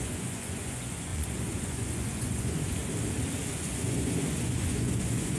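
Thunder from a severe thunderstorm rumbling low and long, swelling about a second in and again near the end, over the steady hiss of falling rain.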